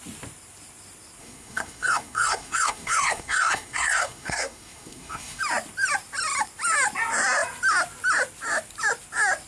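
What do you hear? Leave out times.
Red-nose pit bull puppies whining.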